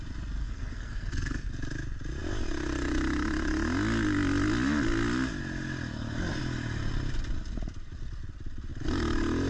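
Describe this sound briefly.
Motocross bike engine revving hard on and off the throttle, its pitch climbing and falling repeatedly, with brief drop-offs a few times.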